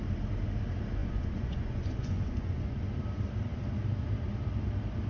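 A steady, low engine drone.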